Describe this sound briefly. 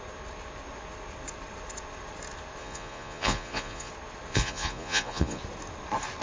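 A faint steady hum.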